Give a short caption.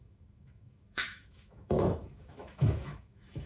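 Tools and wire being handled on a wooden workbench.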